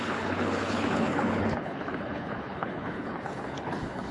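An engine hums steadily, then drops away just under two seconds in, leaving wind noise on the microphone.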